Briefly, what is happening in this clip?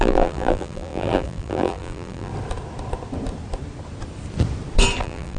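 Scattered clicks, taps and small knocks of metal guitar hardware being handled and fitted on a clear acrylic guitar body.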